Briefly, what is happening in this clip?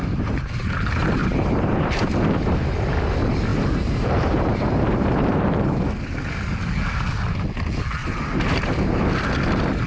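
Wind buffeting an action camera's microphone as a downhill mountain bike descends a dirt trail at speed. Tyres run over dirt, and the bike rattles and knocks over bumps.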